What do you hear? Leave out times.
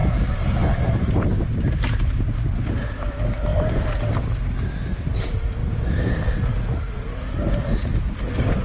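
Mountain bike ridden over a dirt and sand trail, heard from a handlebar-mounted camera: steady wind rumble on the microphone with tyre noise and scattered rattles and knocks as the bike goes over bumps.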